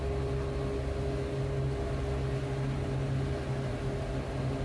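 A steady low hum with an even hiss, unchanging throughout.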